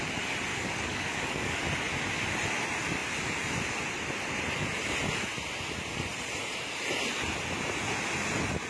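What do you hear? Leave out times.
Waves breaking and washing onto the shore, with strong wind buffeting the microphone.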